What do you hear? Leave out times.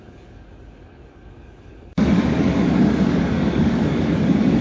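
Berlin U-Bahn train running in an underground station.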